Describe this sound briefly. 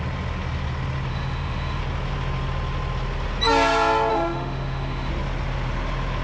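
Semi trucks' diesel engines running.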